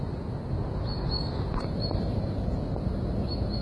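Outdoor ambience: steady low background noise with faint short bird chirps in small groups and a few light clicks about one and a half and two and a half seconds in.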